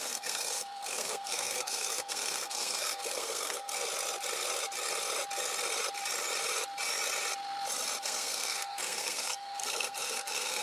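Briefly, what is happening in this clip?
A turning chisel cutting a spinning wood blank on a wood lathe.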